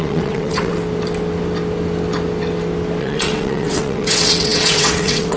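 Close-up eating and food-handling sounds from fingers working sauce-coated seafood in a bowl of sauce: a few soft clicks, then a short cluster of wet, squishy crackling about four seconds in. A steady low hum runs underneath.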